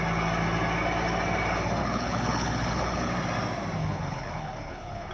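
Kubota 4x4 tractor's diesel engine running under heavy load as the tractor pulls up out of loose sand; about four seconds in, its note drops and eases off.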